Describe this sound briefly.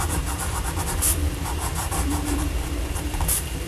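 Parker 61 fountain pen's medium steel nib scratching across paper as cursive words are written, in runs of strokes with short pauses between words and a few light clicks.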